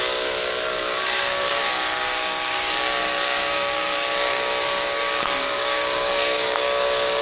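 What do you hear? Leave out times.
Electric dog grooming clippers running with a steady buzz while trimming the hair on a miniature schnauzer's ear, with a few brief clicks.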